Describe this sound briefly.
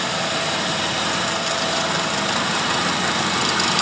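Diesel engines of heavy earthmoving machines running steadily: a Bomag single-drum soil compactor and a wheeled scraper working the dirt.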